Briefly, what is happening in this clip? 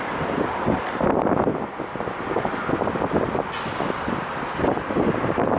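Outdoor city ambience.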